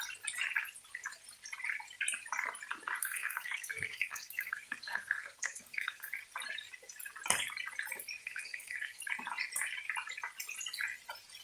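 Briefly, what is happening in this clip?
Chicken pieces frying in oil in a pan: a steady sizzle full of irregular crackles and small pops.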